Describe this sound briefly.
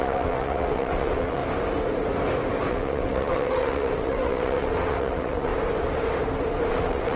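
Interior running noise of a Soviet-built 81-717/714 metro car travelling through the tunnel: a loud, steady rumble and rattle with a droning whine that drifts slightly lower.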